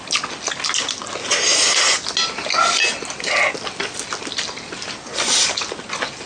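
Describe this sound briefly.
People eating crispy fried chicken and noodles.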